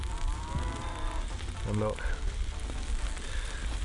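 Mushroom omelette frying softly in a pan over an open wood fire, with a steady low rumble underneath.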